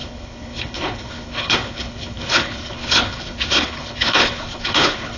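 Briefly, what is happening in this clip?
Cotton wadded on a toothpick rubbing and twisting inside an Epson EcoTank printer's ink tank opening, mopping up leftover ink.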